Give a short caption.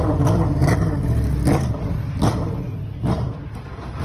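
Prototype race car engine running and revving in the paddock.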